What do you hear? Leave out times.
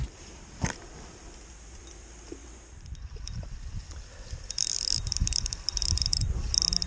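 Spinning reel being cranked while a largemouth bass is fought and landed.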